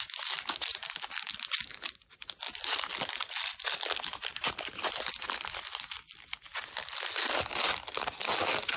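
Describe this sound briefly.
Foil wrapper of a hockey trading-card pack being torn open and crinkled by hand.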